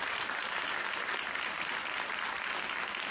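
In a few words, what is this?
applause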